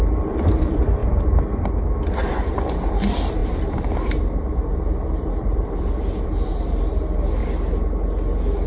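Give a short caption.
Car driving, heard from inside the cabin: steady low road and engine noise.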